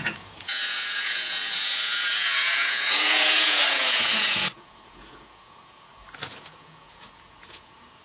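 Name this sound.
power tool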